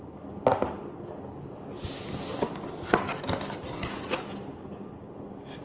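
Handling noises on a table: two sharp knocks under a second in, then a few seconds of rustling with quick clicks as a book and things on the table are handled.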